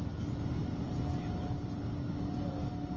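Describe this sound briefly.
Cabin noise of a Boeing 787-9 in its initial climb: the Rolls-Royce Trent 1000 turbofans running at climb thrust, heard through the cabin wall as a loud, steady rumble with a steady hum. A fainter, higher tone comes and goes on top of it.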